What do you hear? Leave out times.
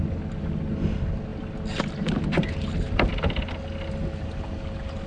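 A small boat's motor running steadily with a low hum, under wind on the microphone.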